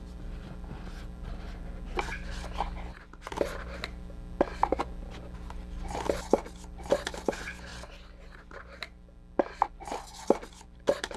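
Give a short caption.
Scattered light clicks, taps and rustles of small objects being handled on a desk, over a faint steady hum of room tone.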